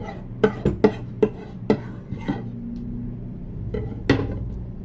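Metal utensils clinking against a stainless steel mixing bowl and knocking on a wooden board: about eight sharp clinks, most in the first two and a half seconds and the loudest a little over four seconds in.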